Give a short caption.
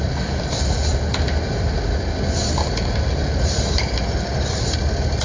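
Aerosol spray-paint can hissing in short, repeated bursts, the last few longer, over a steady low rumble.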